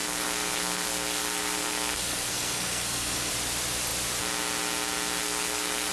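Mixing-console mic-preamp noise at +60 dB gain: a steady hiss throughout, with a buzzy 60-cycle hum on top that cuts out about two seconds in, comes back a little past halfway and drops out again near the end. The buzzing hum is the Allen & Heath QU16's; the plain hiss is the Behringer X32's.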